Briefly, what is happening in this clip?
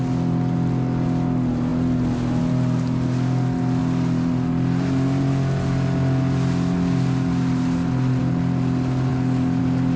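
Sea-Doo jet ski engine running under way.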